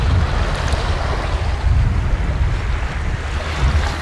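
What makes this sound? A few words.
waves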